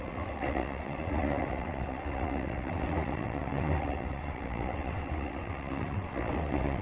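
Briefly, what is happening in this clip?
JNR 201 series electric train running, heard from the driver's cab.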